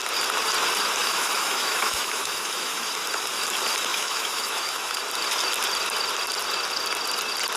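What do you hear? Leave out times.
Chevrolet truck engine running, heard from inside the cab, with a steady rapid mechanical ticking.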